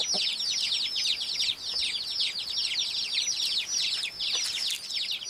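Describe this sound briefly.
A dense, unbroken chorus of many quick high chirps, with scattered sharp clicks throughout.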